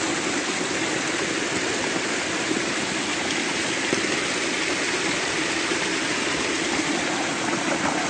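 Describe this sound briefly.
Spring water gushing strongly out of a rocky bank and cascading over stones in a steady rush. The spring is new and swollen by the recent rains.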